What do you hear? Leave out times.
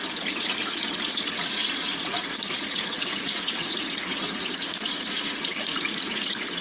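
Water splashing and spraying in a sump pump crock as the raised backup sump pump runs, water jetting from the small air-relief hole drilled against cavitation. The pump kicks on without hesitation and empties the crock.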